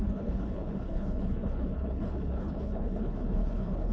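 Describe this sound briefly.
Steady rumble of a car driving: road and engine noise with a constant low hum and no sudden events.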